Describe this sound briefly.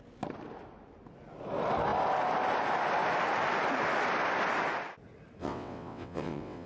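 Tennis rallies on a grass court.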